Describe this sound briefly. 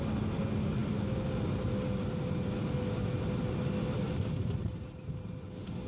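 Embraer 175 cabin noise during landing: a steady, loud rush of its CF34 jet engines and airflow.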